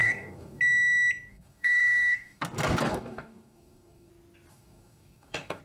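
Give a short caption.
Microwave oven hum winding down and stopping.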